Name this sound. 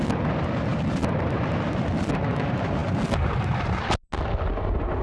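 firework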